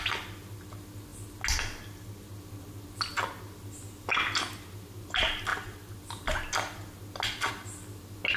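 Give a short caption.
Bubbles in a glass of water.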